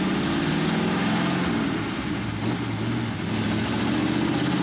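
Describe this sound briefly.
Ford 59AB flathead V8 running through straight pipes, heard from inside the cab, pulling away with its pitch climbing.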